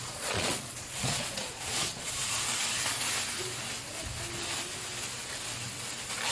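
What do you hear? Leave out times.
Thin plastic bag crinkling and rustling as it is handled and shaken open, with a few sharper crackles.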